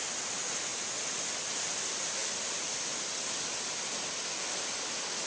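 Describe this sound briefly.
Water pouring out of a dam's concrete outlet tunnel and churning into the channel below: a loud, steady rush that starts abruptly and holds even throughout.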